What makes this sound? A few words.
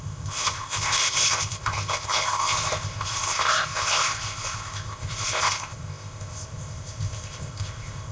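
paper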